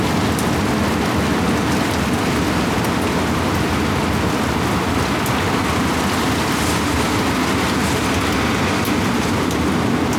Soundscapes > Nature
AMB RAIN WIND BAD WEATHER kengwai cct
Bad weather recorded on my doorstep (21/01/21 at 22h55). Recorded by two LOM MicroUsi and a Sound Devices Mixpre6
SOUNDSCAPE, WEATHER, RAIN, AMBIENT, FIELD, WIND